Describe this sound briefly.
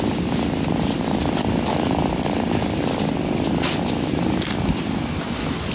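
Kitten purring steadily while being stroked on the head, with a few faint ticks over the purr.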